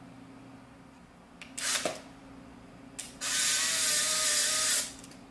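Polaroid SX-70 instant camera with an openSX70 board firing: a short shutter-and-mirror clatter about one and a half seconds in, then a click and the camera's motor whirring for about a second and a half as it runs through its cycle.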